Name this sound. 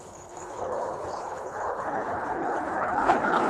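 jet engine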